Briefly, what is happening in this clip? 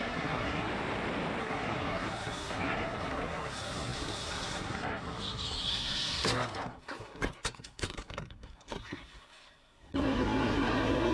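Helmet-camera sound of motorcycles on the road.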